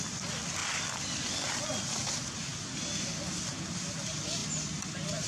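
Steady outdoor background noise: a continuous low rumble with indistinct voices in the distance and a few faint rustles.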